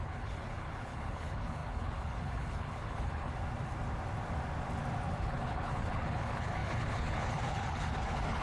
bad freienwalde/oder: uchtenhagenstraße - the city, the country & me: street ambience
mic in the window, street ambience, rustling leaves, church bells
the city, the country & me: january 4, 2015
Bad Freienwalde (Oder), Germany, 4 January 2015, 12:11